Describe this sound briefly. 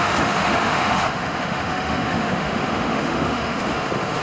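An engine idling.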